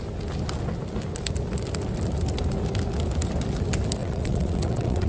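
Crackling fire: irregular sharp snaps and pops over a steady low rumble.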